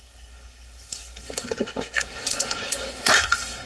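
A felt-tip marker coloring in a square on a paper savings-challenge card, and the card and marker being handled. Light scratches and ticks grow busier from about halfway, with one sharp click about three seconds in.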